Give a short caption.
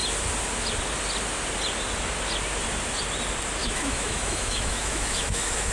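Robotic lawn mower's electric motors giving a steady, buzzing hum as it drives across the grass, the pitch wavering slightly as it works, with short high chirps repeating over it.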